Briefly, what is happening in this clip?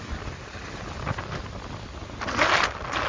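Strong wind buffeting the microphone over waves breaking and washing against a rocky shore.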